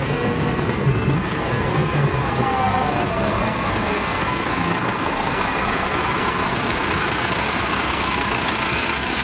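Light truck's diesel engine running steadily as it rolls slowly past at close range, over a constant street noise.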